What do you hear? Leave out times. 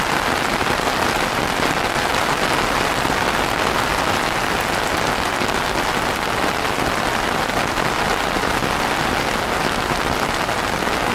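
Steady light rain falling on a clear plastic umbrella, a dense, even patter of drops.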